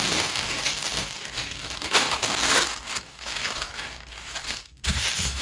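Thin tissue paper crinkling and rustling as it is handled and laid over a gel printing plate, with a few soft thumps near the end as hands press it down onto the plate.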